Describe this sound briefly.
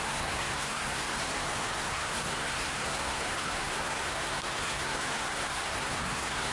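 Steady rain falling, a dense hiss of drops.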